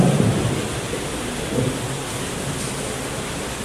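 Steady hiss of room noise in a large hall, picked up through the microphone and sound system, with no one speaking.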